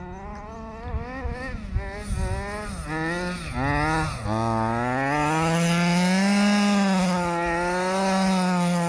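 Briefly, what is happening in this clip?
HPI Baja 5B 1/5-scale RC buggy's two-stroke petrol engine running, its pitch rising and falling again and again as the throttle is worked.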